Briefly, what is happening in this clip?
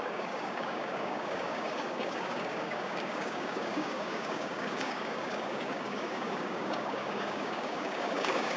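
Steady wash of water lapping along the shore as a large ship passes offshore.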